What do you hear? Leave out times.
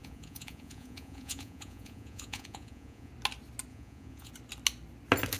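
Irregular small metal clicks and clinks from the steel bracket and parts of a pinball drop-target assembly being handled and fitted together.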